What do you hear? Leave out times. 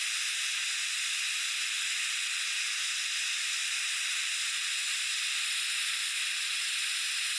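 Propane torch flame hissing steadily as it heats a low-carbon steel rod toward cherry red.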